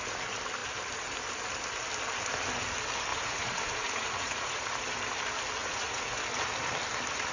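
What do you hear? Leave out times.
Meat and vegetables sizzling and bubbling in sauce in a wok.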